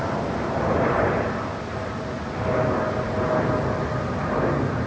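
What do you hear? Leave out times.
Boeing 787-9 Dreamliner jet engines heard from below as the airliner climbs away overhead: a steady rumble with a faint whine that slowly falls in pitch as the plane recedes.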